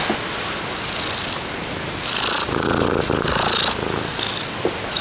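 Siamese cat purring loudly and steadily, with a louder, rougher stretch of about a second and a half starting about two and a half seconds in.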